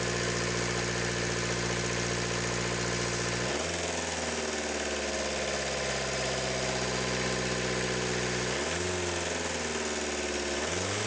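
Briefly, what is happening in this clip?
Diesel car engine idling steadily.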